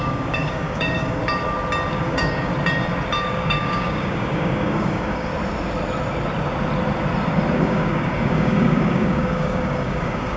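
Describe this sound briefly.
DB class 151 electric freight locomotive hauling loaded car-transport wagons slowly past: rapid, evenly spaced wheel clicks over rail joints with a steady high squeal.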